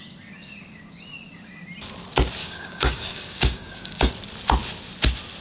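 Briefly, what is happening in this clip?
Birds chirping.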